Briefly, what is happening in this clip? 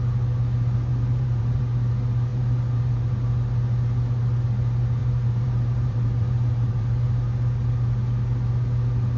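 Steady low mechanical hum with a few faint steady tones above it, unchanging throughout.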